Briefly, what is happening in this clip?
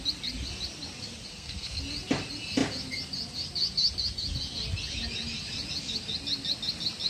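An outdoor chorus of rapid, high chirps and trills from birds and insects.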